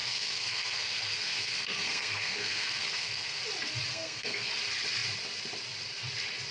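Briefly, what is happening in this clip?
Beef masala with freshly added whisked yogurt sizzling in a metal pot as it is stirred and fried.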